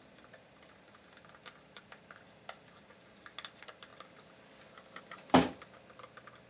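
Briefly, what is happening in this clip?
A utensil mixing mica into a little oil in a small container: scattered light clicks and taps.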